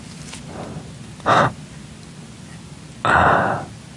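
A man breathing: a quick sharp breath about one and a half seconds in, then a longer sighing breath that starts sharply near the end.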